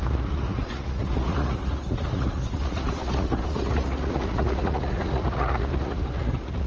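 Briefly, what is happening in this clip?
Wind buffeting an action-camera microphone while riding an e-mountain bike down a trail. Under it runs a continuous low rumble from the bike on the trail.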